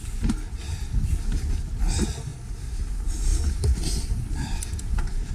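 Mountain bike rolling fast down a dirt forest trail: a steady low rumble of wind and tyres on the handlebar camera's microphone, with scattered knocks and rattles from the bike over roots and rocks and brief swishes of passing vegetation.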